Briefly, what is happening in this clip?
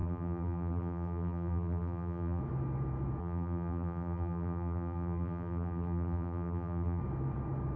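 Boeing 737 MAX 8's CFM LEAP-1B turbofan engines heard from inside the cabin in flight: a steady, loud drone with a thin steady whine on top.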